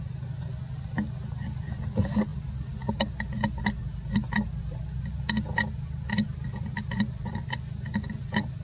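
An irregular run of short, sharp, wet-sounding mouth clicks and smacks from a nursing macaque mother and her newborn, beginning about a second in, over a steady low hum.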